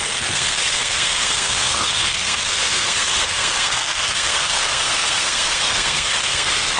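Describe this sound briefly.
Food sizzling and frying in a hot pan, a dense steady crackle.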